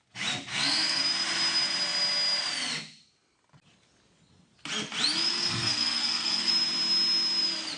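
Power drill driving screws through plywood into a wooden platform. It makes two runs of about three seconds each, each spinning up to a steady whine and winding down at the end.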